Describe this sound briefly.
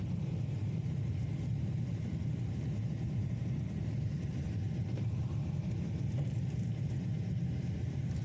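Airliner cabin noise in flight: the steady, deep rumble of jet engines and rushing air heard from a window seat over the wing.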